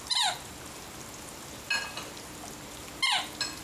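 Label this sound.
squeak toy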